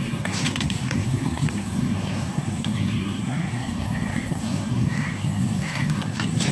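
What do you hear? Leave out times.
A paper leaflet is handled, opened and folded, giving a few light crackles and clicks, over a steady low outdoor background rumble.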